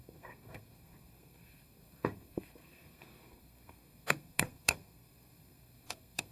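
Hammer tapping a pin punch to drive the firing-pin retaining pin out of a Chiappa 1911-22 pistol's slide. Two light taps come first, then three sharper taps in quick succession midway, then a run of lighter taps near the end.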